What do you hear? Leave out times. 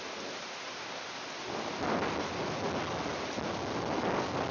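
Steady rain hissing throughout.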